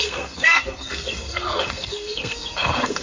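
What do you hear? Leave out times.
Chickens clucking close by.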